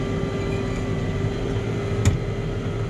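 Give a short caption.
Farm tractor engine running steadily while pulling a round baler in the hay field.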